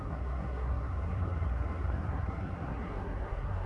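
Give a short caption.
Road traffic passing.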